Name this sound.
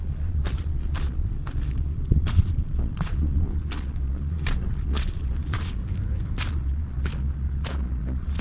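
engine, footsteps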